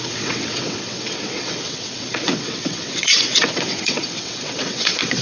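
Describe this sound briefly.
Scattered clicks and taps of a 3D-printed plastic Raspberry Pi case being handled, its top pressed into place.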